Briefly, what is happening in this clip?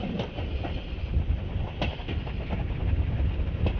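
Steam-hauled passenger train heard from an open carriage window: a steady rumble of wheels on the track, with scattered sharp clicks over rail joints.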